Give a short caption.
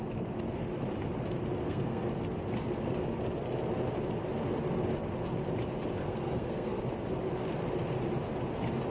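Steady road noise inside a moving car on a wet road in the rain: tyres on wet asphalt and a low steady engine hum.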